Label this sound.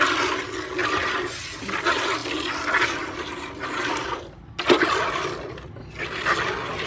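milking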